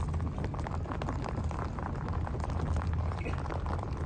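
A crowd of domestic rabbits chewing dry wheat grains: many small, quick crunches that blend into a patter like light rain, with one sharper crunch about three seconds in.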